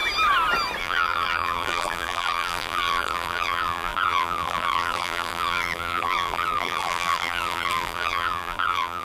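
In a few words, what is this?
bird flock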